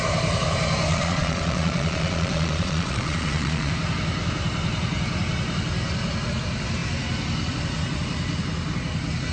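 Pickup truck engine idling steadily.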